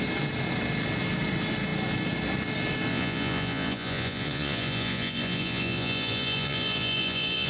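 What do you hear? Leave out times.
Loud steady low rumble of running engines.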